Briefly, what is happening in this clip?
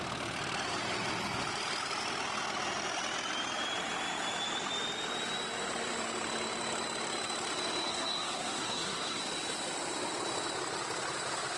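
A pair of Class 37 diesel-electric locomotives pulling away under power, their English Electric V12 diesels running loud and hard.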